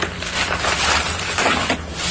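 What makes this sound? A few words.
paper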